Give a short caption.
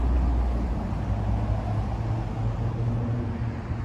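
City street traffic with motor vehicles driving past.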